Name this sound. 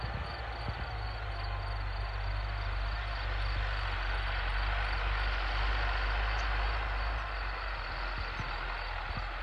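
tractor engine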